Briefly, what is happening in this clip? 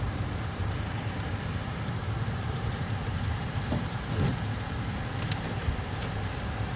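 Inside a car driving in heavy rain: a steady low road rumble and tyre noise on the wet road, with rain hitting the windshield.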